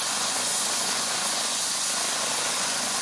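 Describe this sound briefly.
Eurocopter EC135 helicopter's twin turbine engines and main rotor running steadily on the ground, with a loud, high turbine whine.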